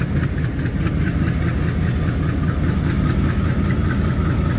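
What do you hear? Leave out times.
Passenger train coaches rolling past at low speed, the wheels rumbling and clattering on the rails in quick, continuous clicks.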